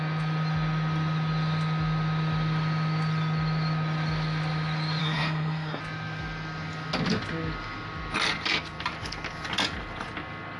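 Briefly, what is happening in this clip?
Steady whir of a hot-air rework station's blower, used to solder a replacement capacitor onto a laptop motherboard.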